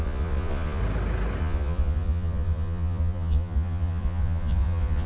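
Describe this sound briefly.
Steady low rumble of a stationary car running, with a rushing hiss that swells and fades several times and a few light clicks.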